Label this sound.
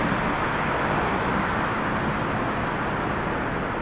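jet airliner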